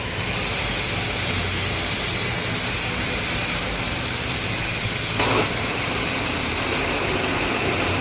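Lathe running with its coolant flowing, a steady mechanical hum and hiss. About five seconds in there is a short clunk as the spindle engages and the four-jaw chuck starts turning, and a slightly higher, steadier whirr follows.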